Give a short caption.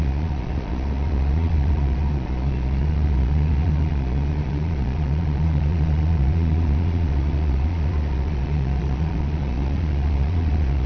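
Marine diesel engine running steadily, a low even drone.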